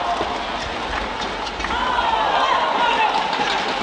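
Badminton rally: sharp racket hits on the shuttlecock and shoes squeaking as players slide and lunge on the court mat, with voices in the hall behind.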